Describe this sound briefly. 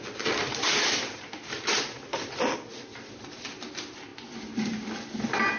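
Small pieces of newspaper crackling and rustling as they are crumpled and pushed into the mouth of a stainless steel bottle, with light metallic taps and clinks on the bottle. The sounds come as a string of short, separate bursts.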